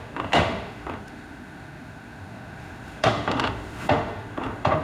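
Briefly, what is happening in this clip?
Metal spatula and glass pan lid clattering and scraping against a frying pan as a flatbread is turned over and covered.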